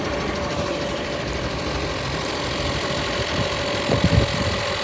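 An engine idling steadily, with a constant whine over its hum. A couple of short thuds come about four seconds in.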